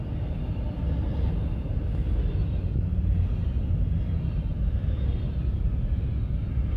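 Norfolk Southern double-stack intermodal train's container cars rolling past close by: a steady low rumble of wheels on rail, with a sharp knock a little under halfway in and another near the end.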